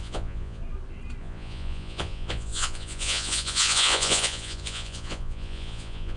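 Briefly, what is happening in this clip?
Foil baseball-card pack wrappers being torn open and crumpled, with cards shuffled and stacked in between: a run of crinkly rustling bursts.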